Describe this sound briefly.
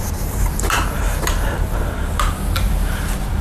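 A gloved hand wiping marker off a whiteboard: irregular sharp clicks and taps with soft rubbing between them, over a steady low electrical hum.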